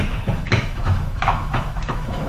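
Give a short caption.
Handling noise on a workbench: a string of irregular clicks and light knocks.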